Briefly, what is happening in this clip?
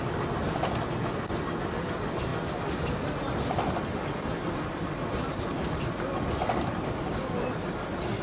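Pillow-type flow-wrapping and cartoning machine line running.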